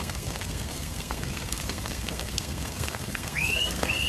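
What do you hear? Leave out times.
A flock of sheep shuffling over the ground: a steady patter of small hoof clicks and rustling over a low rumble.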